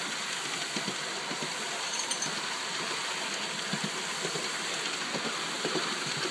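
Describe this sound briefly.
Five-inch gauge coal-fired miniature steam locomotive, a Polly 6, running under way: a steady hiss of steam over a constant, irregular clatter of small wheels on the track.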